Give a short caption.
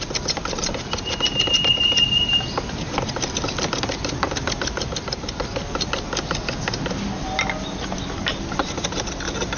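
Wooden poles knocking and clattering against each other and the log floor as they are handled and laid, in many irregular clicks and thuds.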